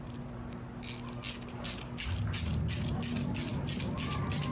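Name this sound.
ratchet wrench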